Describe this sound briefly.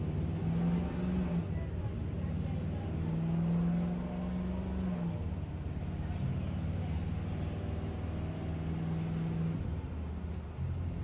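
A small bus's engine and road noise heard from inside the passenger cabin as the bus pulls away and gets under way.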